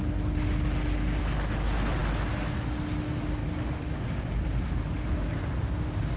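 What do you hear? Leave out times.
Small waves washing up a concrete slipway.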